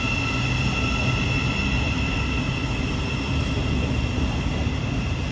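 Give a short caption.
Thameslink Class 700 electric multiple unit moving along the platform, a steady high electric whine over a low rumble.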